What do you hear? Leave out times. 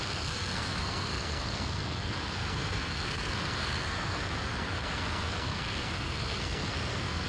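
Aerojet Rocketdyne RS-25 liquid-hydrogen/liquid-oxygen rocket engine firing during a ground hot-fire test. It makes a loud, steady rushing noise with a deep rumble underneath, holding at an even level throughout.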